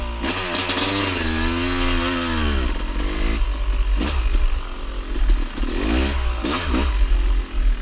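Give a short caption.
Dirt bike engine being ridden hard, revving up and down again and again.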